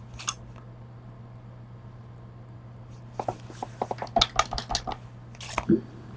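Scissors cutting paper: one snip, then a run of quick snips a few seconds later.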